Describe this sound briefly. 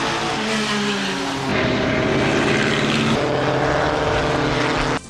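Vintage racing car engines running at speed as several cars pass on the track, the engine notes shifting with each pass.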